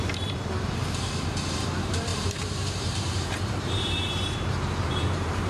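Steady street background noise, with road traffic running underneath and a constant low hum. Faint indistinct voices and a few light clicks sit on top.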